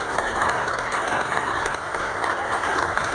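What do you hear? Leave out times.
Audience applauding after an organ piece ends.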